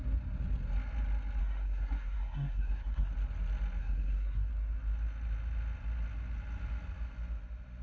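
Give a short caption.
Car driving along a road: a steady, loud low rumble of engine and road noise.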